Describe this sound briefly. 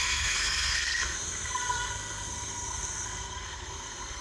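Chevy 454 big-block V8 starting warm without the choke.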